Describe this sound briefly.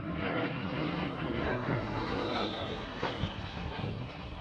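A-10 Thunderbolt II's twin TF34 turbofan engines as the jet flies past.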